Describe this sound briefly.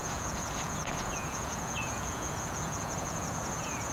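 Insects trilling steadily in a continuous, high-pitched, fast-pulsing buzz over a light outdoor noise haze.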